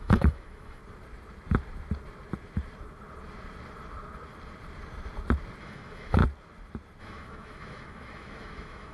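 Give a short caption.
Raleigh Mustang Elite adventure bike ridden over rough, patched tarmac, heard through its mounted camera: a steady buzzing hum with irregular sharp knocks and rattles as the bike jolts over bumps.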